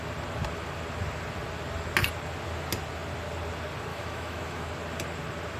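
A metal ladle clinking a few times against a stainless steel soup pot while skimming scum off simmering chicken soup, the loudest clink just after two seconds in, over a steady background hiss.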